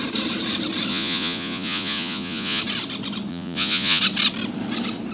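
Outdoor rural ambience: a steady high hiss with birds calling, and a short burst of rapid high-pitched chattering about three and a half seconds in.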